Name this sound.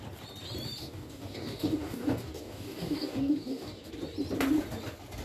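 pigeon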